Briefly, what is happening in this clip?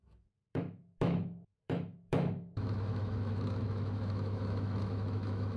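A fine hand file rasping across a small copper bracket clamped in a bench vise, breaking into separate strokes with the last few much louder.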